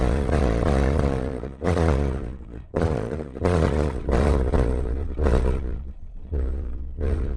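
A Savard HiQ 8 eight-inch subwoofer playing loud bass notes in free air, its cone making long flexing strokes, with short breaks between notes. A buzzing rattle rides on the bass; it is a loose item on the table vibrating, not the subwoofer itself.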